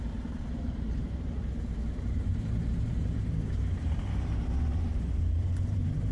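A motor vehicle's engine running close by: a low, steady hum that grows louder and shifts in pitch about two seconds in.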